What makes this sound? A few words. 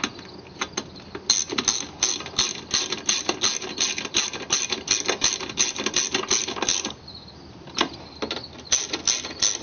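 ratchet wrench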